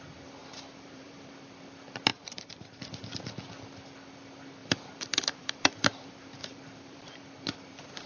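Precision screwdriver driving a small screw into a laptop's CPU heatsink bracket: faint scattered clicks and light scraping of metal on metal. There is a sharp click about two seconds in and a quick run of clicks around five to six seconds.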